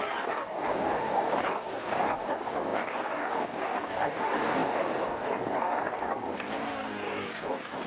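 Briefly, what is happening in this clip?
Motorcycle ridden at speed, its engine running under heavy wind buffeting on the microphone.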